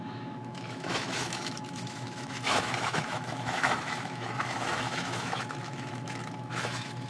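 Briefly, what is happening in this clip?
Plastic poly mailer crinkling and rustling in irregular bursts as it is handled and opened.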